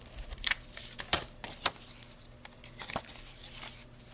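Paper being handled on a craft mat: light rustling of cardstock and patterned paper, with a few soft taps and clicks as the pieces are moved and set down.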